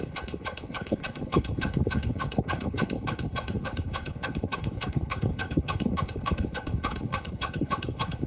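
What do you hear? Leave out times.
Hunter Coastal Breeze 44-inch ceiling fan running at high speed.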